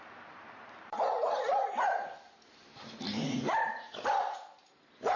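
A dog barking: several loud barks in irregular bursts, starting about a second in.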